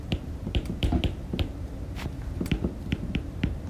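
Stylus tapping and ticking against a tablet's glass screen while words are handwritten: a faint run of light, irregular clicks.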